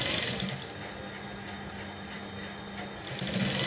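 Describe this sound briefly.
Industrial sewing machine stitching piping onto fabric in three short runs.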